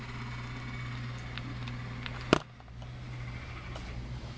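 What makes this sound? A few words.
hum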